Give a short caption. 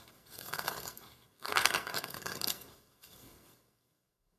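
Kiridashi carving knife with a 52100 steel blade shaving curls off a small stick of wood. There are about a dozen separate scraping cuts, each starting sharply and fading.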